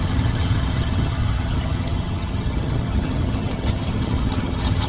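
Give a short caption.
Kramer 850 compact wheel loader's diesel engine running steadily with a low hum while the bucket is held up and tipped.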